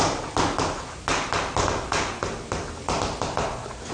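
Chalk writing on a chalkboard: a quick, irregular run of sharp taps and short scratches, about four or five a second, as letters are written.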